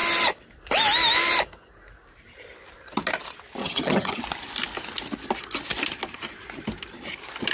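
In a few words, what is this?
power drill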